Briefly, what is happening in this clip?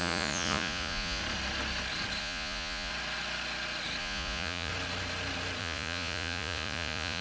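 A Red Bull-Honda Formula 1 car's V6 turbo engine note drops as the car hits the wall.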